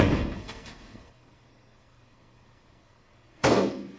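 Two loud bangs about three and a half seconds apart. The first rings on for about a second, and a faint low hum lies between them.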